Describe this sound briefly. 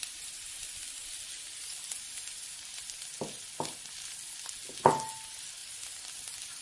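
Gulab jamun dough balls deep-frying in oil in a kadai, giving a steady sizzle.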